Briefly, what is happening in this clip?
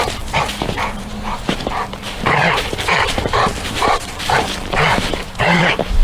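Weimaraner dog giving a series of short barks and whines as it runs with a ball in its mouth.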